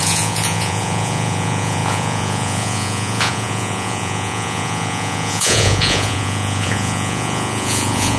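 Plastic injection moulding machine for gallon caps running with a steady electric hum. A single loud clunk from the machine comes a little past halfway, with a few light clicks earlier.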